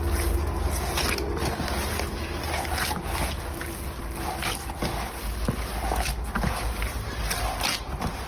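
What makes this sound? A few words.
dough kneading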